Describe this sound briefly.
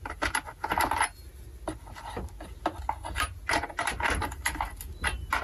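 Irregular metallic clicks and clinks of a hand tool working against a Stihl MS170 chainsaw's bar and chain while the bar is levered up before the chain is tensioned.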